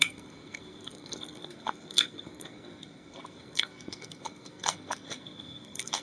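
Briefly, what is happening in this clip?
A person chewing food close to the microphone, with many small irregular mouth clicks.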